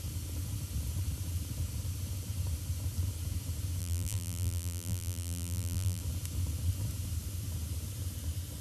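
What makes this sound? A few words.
wood fire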